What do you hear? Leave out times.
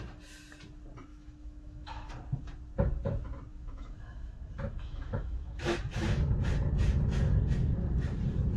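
Dresden's cable-hauled funicular car, with knocks and clunks over a steady low hum.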